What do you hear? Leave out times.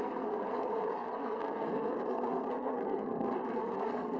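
Fighter jet engine noise, loud and steady, from jets flying low past a mountain ridge.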